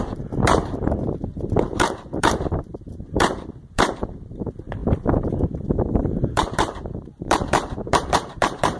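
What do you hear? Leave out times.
Pistol shots at a practical shooting stage.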